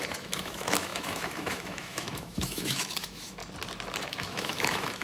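Foil trading-card pack wrapper and a plastic zip-top bag crinkling as they are handled, a run of small irregular crackles.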